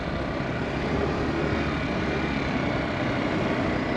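Steady rush of wind on the microphone over a motorcycle engine running, heard from the pillion seat of a moving motorcycle.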